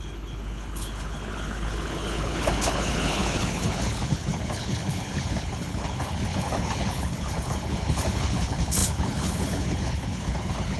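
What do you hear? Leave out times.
XPT diesel passenger train giving a little toot on its horn: one short blast.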